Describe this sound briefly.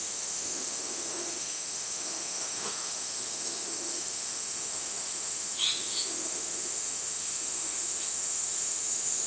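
Steady high-pitched chorus of insects buzzing.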